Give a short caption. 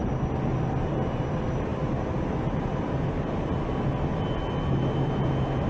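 Running noise of a JR Central Tokaido Main Line electric train heard from inside the passenger car: a steady rumble of wheels on rail with a low hum.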